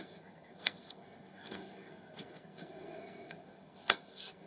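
Kitchen knife cutting carrots into julienne on a wooden cutting board: about eight irregular sharp taps of the blade on the board, the loudest about four seconds in.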